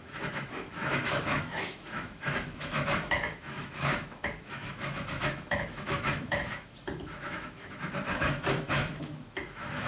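Drawknife shaving dry hard maple: a run of short, quick scraping cuts, about one or two a second. The wood is hard and dry, so the cutting is stiff work.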